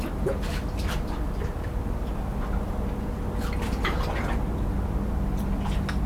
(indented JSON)
{
  "title": "Sandviken, Bergen, Norway - waterfront",
  "date": "2012-08-28 19:36:00",
  "description": "Water bubbling against the wooden pier, distance fog horn and jet plane, port sounds",
  "latitude": "60.41",
  "longitude": "5.32",
  "timezone": "Europe/Oslo"
}